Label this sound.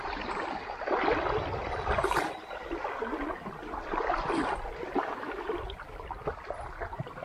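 stream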